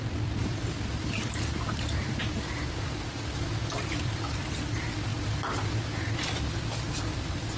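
Sugar and water warming in a non-stick pan on an induction cooktop: a faint steady low hum with scattered small ticks and pops, and one sharper click about five and a half seconds in.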